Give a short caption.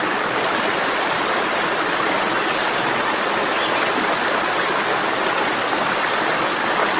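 Shallow rocky stream rushing over stones.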